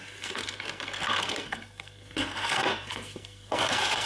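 Clear plastic wrapping crinkling in several short bursts as it is pulled off a hand warmer.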